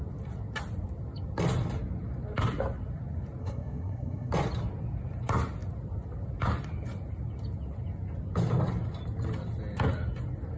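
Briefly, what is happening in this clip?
A basketball bouncing on a paved driveway.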